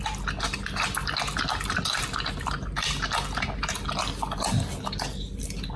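A pit bull chewing and biting raw meat, with a quick, irregular run of wet clicks and crunches from its jaws that thins out near the end.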